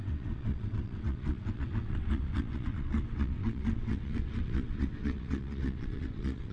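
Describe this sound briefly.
John Deere 4640's six-cylinder turbo diesel idling, with an even, rhythmic pulse.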